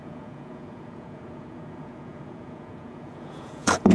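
Steady room noise with a faint hum, broken near the end by one sharp click or knock.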